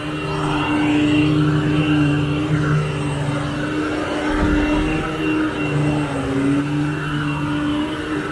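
Commercial upright vacuum cleaner running steadily as it is pushed back and forth over carpet during a pre-vacuum, lifting dry soil. Its motor pitch dips slightly a few times, and there is a brief low thump about halfway through.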